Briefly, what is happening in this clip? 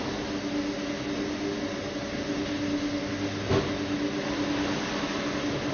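Ipso WE165 commercial washer running its wash.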